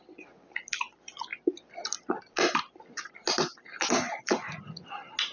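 Close-up mouth sounds of a man eating a burger: chewing with irregular wet smacks and clicks, busiest in the middle stretch, with his fingers going to his mouth.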